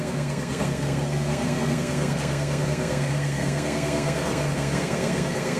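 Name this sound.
car engine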